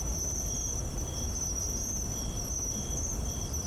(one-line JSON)
{"title": "Zhongxing Rd., Guanyin Dist., Taoyuan City - Insects sound", "date": "2017-09-20 23:35:00", "description": "Late night street, Grass, Insects, Zoom H2n MS+XY", "latitude": "25.04", "longitude": "121.08", "altitude": "12", "timezone": "Asia/Taipei"}